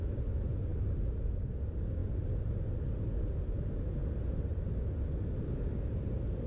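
Wind buffeting the camera's microphone: a steady, loud low rumble with no breaks.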